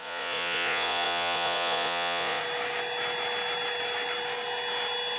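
Revlon One-Step hair dryer brush running steadily: a rush of air with a steady whine from its motor.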